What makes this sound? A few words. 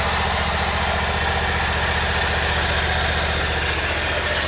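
lawn mower engine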